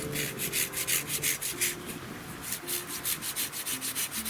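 Small hand saw cutting through green birch wood in quick, even back-and-forth strokes that stop about four seconds in.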